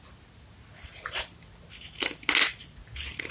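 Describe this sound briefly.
Carving knife paring a wooden ladle: a run of short, separate slicing cuts.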